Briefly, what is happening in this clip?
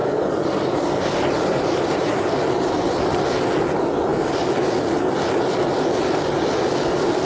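Metal-melting furnace running with a steady rushing noise while aluminium melts in its crucible.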